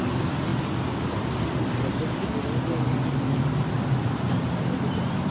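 Steady outdoor background noise, a low rumble with a hiss over it, of the kind made by distant road traffic.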